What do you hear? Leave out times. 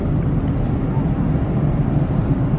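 Steady low engine rumble from ships under way in the harbour, with faint steady tones running through it.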